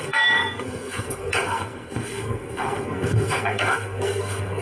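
Wooden spatula stirring and scraping semolina in ghee in a nonstick kadhai, with several sharp knocks against the pan, the loudest about a third of a second in and just past three seconds. A steady low hum runs underneath.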